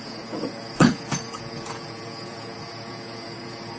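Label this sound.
falling object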